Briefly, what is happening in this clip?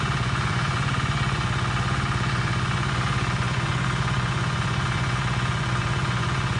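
A steady machine drone, engine-like, that holds the same pitch and level throughout, with a strong low hum and many fixed tones above it.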